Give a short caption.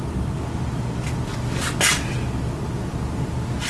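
Steady low room hum with a few short rustling clicks.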